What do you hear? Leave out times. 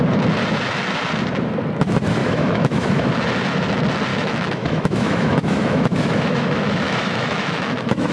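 Aerial firework shells bursting in a display, a run of loud bangs with rumbling echoes.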